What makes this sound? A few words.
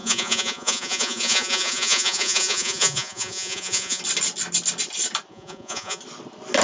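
ratchet wrench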